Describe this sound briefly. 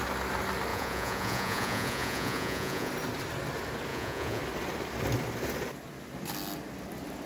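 JEP O-gauge tinplate 2-B-2 electric locomotive running on tinplate track.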